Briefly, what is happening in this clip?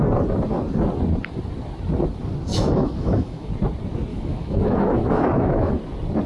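Wind buffeting the microphone in uneven gusts over the wash of small waves on a sandy beach.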